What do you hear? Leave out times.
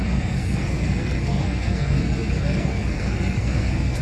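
Boat engine running with a steady low drone, heard from on board.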